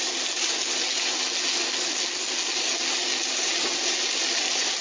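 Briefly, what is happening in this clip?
Vegetables, cabbage and carrot among them, sizzling in oil in a frying pan over high heat.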